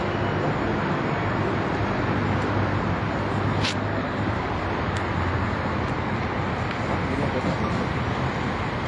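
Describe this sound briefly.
Steady background noise of a crowded hall, with indistinct voices under it and a low hum.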